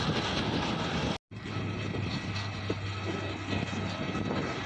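Steady outdoor noise, broken by a brief dropout about one and a half seconds in, after which a twin-engine turboprop airliner passing overhead drones steadily with a low hum.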